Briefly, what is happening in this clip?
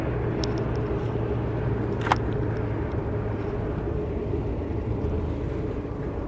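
Steady low drone of a double-decker coach bus on the move, heard inside the cabin: engine and road noise.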